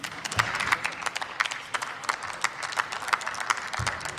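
Scattered applause from a small group of people, the individual claps distinct and quick rather than merged into a roar.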